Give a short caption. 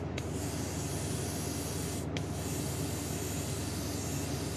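Light clicks and handling noise.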